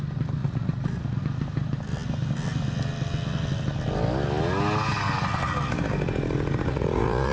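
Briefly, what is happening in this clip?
Classic twinshock trials motorcycle engines running at low revs, steady and chugging.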